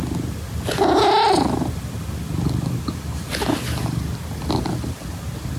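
A domestic cat purring softly and steadily at close range. A brief, slightly louder sound comes about a second in.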